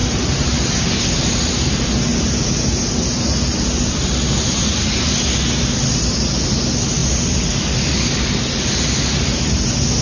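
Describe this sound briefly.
Compressed air hissing steadily through a gravity-feed paint spray gun as paint is sprayed onto a truck tailgate, over a steady low hum.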